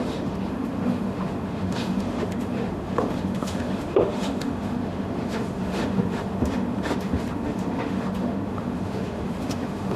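Eating by hand from a metal plate: fingers mixing and squishing food against the plate, with chewing and scattered small clicks. One sharper, louder knock about four seconds in.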